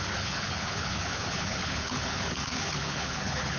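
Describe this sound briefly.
Steady low rumble of outdoor background noise.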